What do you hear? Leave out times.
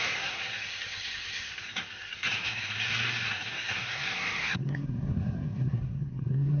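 Off-road vehicle engines running and revving on a muddy trail, heard from inside a cab.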